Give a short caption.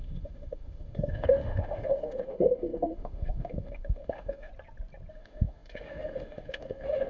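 Underwater ambience picked up by a camera submerged in a swimming pool: a steady low rumble and faint hum.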